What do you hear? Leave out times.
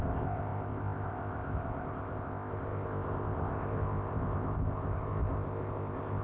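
Yamaha MT-07's 689 cc parallel-twin engine running on the move through a stock exhaust, its pitch rising and falling as the throttle opens and closes. It is picked up by a mic in the rider's jacket pocket, so it sounds muffled.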